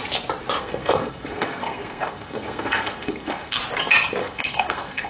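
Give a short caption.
Close-up eating sounds: chewing and gnawing meat off a lamb rib, with scattered sharp clicks and taps of chopsticks.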